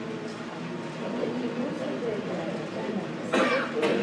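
A man speaking in Tamil to a small room, with one short, loud cough about three and a half seconds in.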